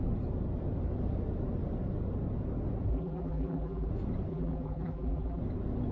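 Steady low road rumble of a car driving at motorway speed, tyre and engine noise blended together.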